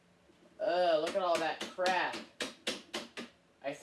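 Plastic dirt cup of a Eureka AirSpeed vacuum being emptied into a kitchen garbage can, with several sharp taps and knocks from about a second in. A person's voice runs over the taps.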